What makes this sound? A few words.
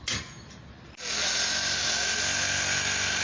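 tools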